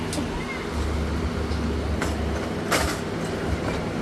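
Steady low machine hum, with a deeper rumble swelling for about a second and a half and a few light clicks and knocks, the loudest about two and a half seconds in.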